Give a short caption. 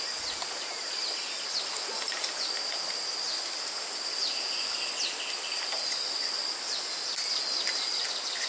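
Outdoor ambience of insects buzzing steadily.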